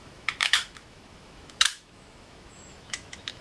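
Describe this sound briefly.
Short, sharp clicks and clatter of a hard plastic RC gearbox case and its metal motor plate being handled and worked with a screwdriver during assembly, coming in scattered clusters.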